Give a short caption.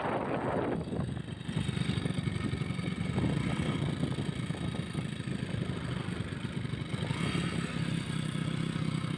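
Honda EX5 Dream's single-cylinder four-stroke engine, built to a 56 mm bore, running under way on a test ride.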